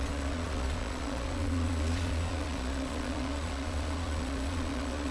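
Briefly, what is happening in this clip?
A steady electrical hum.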